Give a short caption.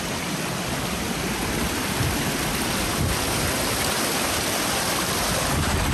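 Steady rush of water from a waterfall, with a few brief gusts of wind buffeting the microphone.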